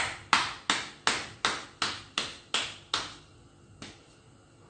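Hands patting a ball of corn masa flat between the palms to shape a tortilla by hand: a steady run of slaps, nearly three a second, that stops a little past three seconds in.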